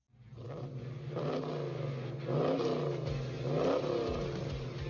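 Car engine running with a deep, steady hum and being revved up and down a couple of times. It fades in about a third of a second in.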